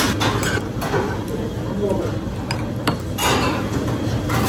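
Metal spoon clinking against a bowl and dishes several times as someone eats soup, over a low steady background hum.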